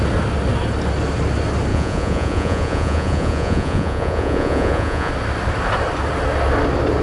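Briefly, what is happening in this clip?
Heavy wrecker's diesel engine running steadily, a deep even rumble, with a few faint clicks of rigging hardware.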